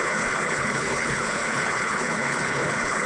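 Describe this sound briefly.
Electrical hum and television static. After a quiet start comes a steady hum with a held tone.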